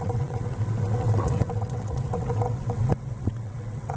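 Steady low hum of a natural-gas boiler and its hydronic heating system running, with a faint steady tone above it and a few light clicks.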